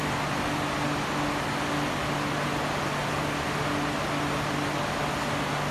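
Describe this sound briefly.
Steady steelworks machinery noise: an even, unchanging drone with a constant low hum beneath it.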